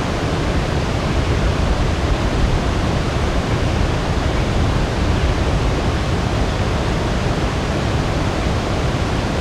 Sound effects > Natural elements and explosions
250629 Albi Pontvieux Dam
Subject : Recording the dam from the old bridge "pont vieux". Date YMD : 2025 June 29 Sunday Morning (07h30-08h30) Location : Albi 81000 Tarn Occitanie France. Sennheiser MKE600 with stock windcover P48, no filter. Weather : Sunny no wind/cloud. Processing : Trimmed in Audacity. Notes : There’s “Pause Guitare” being installed. So you may hear construction work in the background. Tips : With the handheld nature of it all. You may want to add a HPF even if only 30-40hz.